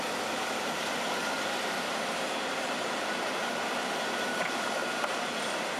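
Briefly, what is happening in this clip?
Diesel engines and hydraulics of a Volvo EC240C crawler excavator and a Caterpillar wheel loader running steadily while the excavator dumps soil into the loader's bucket.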